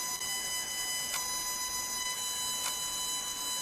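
Steady high-pitched electrical whine with hiss in the recording, made of several even tones. Two faint computer-mouse clicks come about one and a half seconds in and near three seconds.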